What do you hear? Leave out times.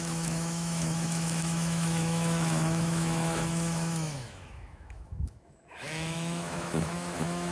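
EGO cordless electric string trimmer running at speed, a steady motor-and-line whine whose pitch dips briefly as it bites into grass, with occasional sharp ticks.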